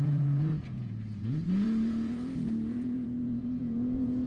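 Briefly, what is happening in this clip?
Off-road race vehicle's engine running hard, its pitch rising and falling with the throttle.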